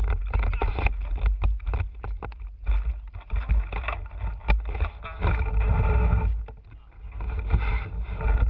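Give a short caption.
Low rumble and repeated knocks of handling noise from a camera mounted on a landing-net pole as the net is moved through water and lifted out with a fish.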